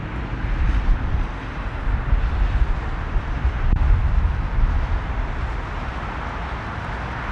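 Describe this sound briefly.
Jet airliner's twin engines at takeoff thrust: a steady roar as the plane accelerates down the runway and lifts off. Under it is an unsteady low rumble that comes and goes in gusts, from wind on the microphone.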